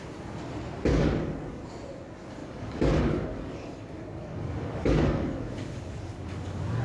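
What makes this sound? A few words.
thud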